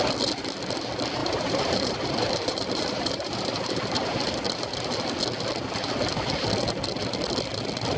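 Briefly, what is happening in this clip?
Riding noise picked up by a camera mounted on a moving road bike: a steady rush of wind and tyres on tarmac, with a fast, continuous rattling buzz from the camera and bike vibrating over the road.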